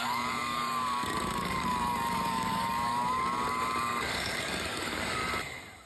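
KitchenAid electric hand mixer running, its beaters working cream cheese and icing sugar in a glass bowl. The motor whine rises as it spins up at the start, holds steady, and dies away about five and a half seconds in.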